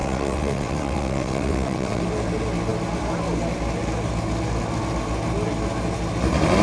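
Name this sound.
car engine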